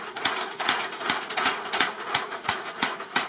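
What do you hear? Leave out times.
Mechanical power hammer striking hot steel in rapid, evenly spaced blows. After a cut, a hand hammer strikes the blade on an anvil in slower, single ringing blows.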